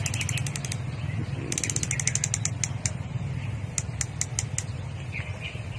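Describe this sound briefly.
Riflescope's top adjustment turret being turned by hand, its detents giving light clicks. There are two quick runs of rapid clicks.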